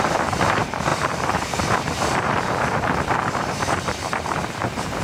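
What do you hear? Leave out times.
Train hauled by a D.343 diesel locomotive running at speed, heard from an open coach window: wind rushing over the microphone mixed with the rumble and clatter of the wheels on the track.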